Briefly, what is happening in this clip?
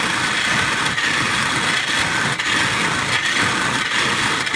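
Turning tool cutting into an old pine blank spinning on a wood lathe.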